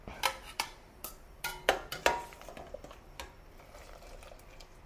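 Stainless steel skimmer clinking against a steel pot and bowl while blanched broccoli is scooped out of the water and tipped into the bowl. The irregular clinks and knocks, some briefly ringing, come in the first three and a half seconds, then it goes quieter.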